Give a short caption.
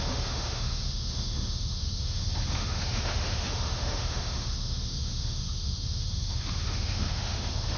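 Steady riverbank ambience: a constant low rumble under a steady high hiss, with no distinct events.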